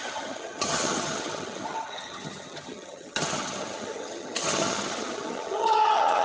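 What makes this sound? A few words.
badminton rally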